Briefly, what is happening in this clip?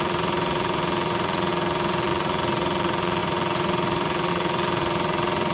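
8mm film projector running: a steady mechanical whir with a constant hum.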